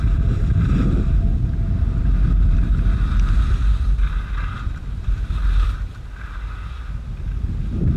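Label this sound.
wind noise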